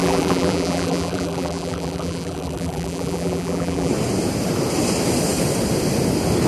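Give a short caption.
Ocean surf.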